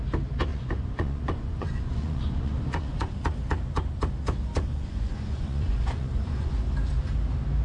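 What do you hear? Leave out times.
A cleaver chopping roast meat on a chopping block.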